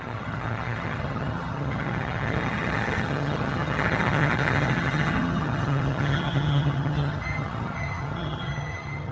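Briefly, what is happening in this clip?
Passing road traffic, a broad vehicle rumble that swells and fades.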